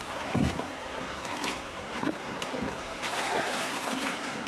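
River water running over gravel shallows, with splashing from a hooked king salmon thrashing at the surface near the landing net, a fresh fish not yet tired. Two dull thumps sound right at the start.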